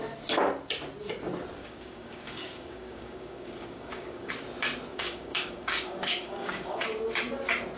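Plastic spoon stirring a thick, grainy coffee-ground scrub in a bowl, scraping and clicking against the bowl's sides. One loud click comes under half a second in; after a quieter stretch, quick clicks follow at about three a second.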